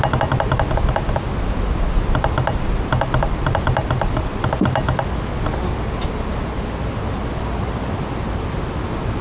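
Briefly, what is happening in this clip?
Honeybees buzzing close around an open hive in irregular bursts, with a rapid rattling flutter. A steady high-pitched insect trill runs behind them.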